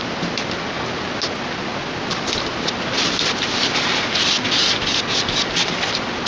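Hands handling flattened barley straw strips on paper: a few light clicks, then a busy run of short scratchy rubbing and tapping sounds from about two and a half seconds in until near the end.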